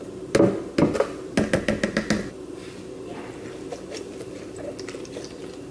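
Protein powder being scooped into a plastic blender jar: a sharp knock about half a second in, a couple more, then a quick run of light taps as the scoop is tapped out, over a low steady hum.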